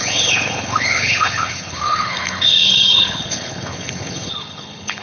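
Young children calling out in high, rising and falling voices, with a brief high squeal a little after the middle, over a steady low rumble.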